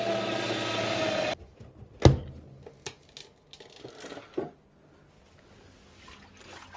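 An electric power tool's motor running steadily with a high whine, cutting off about one and a half seconds in. Then a single sharp knock, followed by scattered light clicks and taps.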